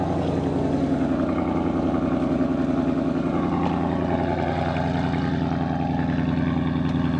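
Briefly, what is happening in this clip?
Car engine idling steadily, just after being started.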